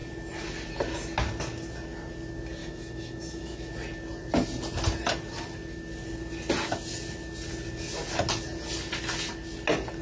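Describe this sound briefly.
A spoon stirring and scraping pasta in a large skillet.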